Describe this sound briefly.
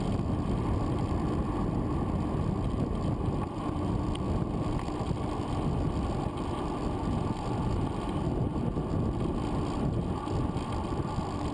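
Wind buffeting and tyre rumble from a mountain bike rolling on asphalt, picked up by a handlebar-mounted GoPro Hero 2: a loud, steady, muffled rush.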